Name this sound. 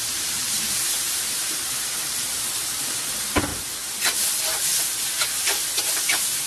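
frying food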